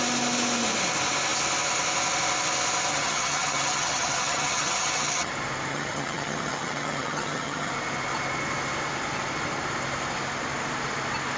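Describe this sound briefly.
Fire trucks' diesel engines running steadily, a hum of several even tones.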